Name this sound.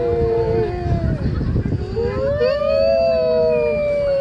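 human voice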